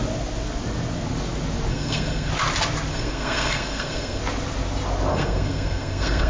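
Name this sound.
elevator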